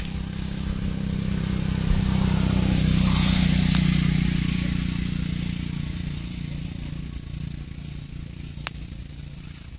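A passing engine hum that swells to its loudest about three seconds in and then fades away. There is a short scrape of a blade digging in soil near the start and a single sharp click near the end.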